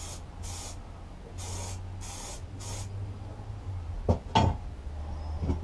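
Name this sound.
spray can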